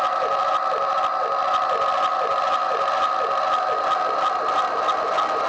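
Loud sustained electric guitar amplifier drone or feedback, holding steady pitches with a regular pulse about twice a second, left ringing as the drums stop.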